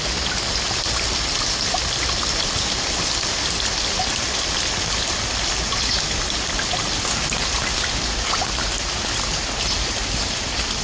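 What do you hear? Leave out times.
Steady rain falling on a garden: an even hiss, with many small drops ticking.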